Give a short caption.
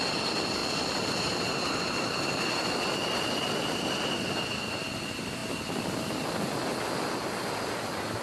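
F-16 fighter's jet engine running on the ground: a steady rushing roar with a high, even turbine whine.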